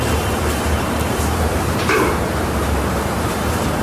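Steady low hum with hiss, and one brief faint sound about two seconds in.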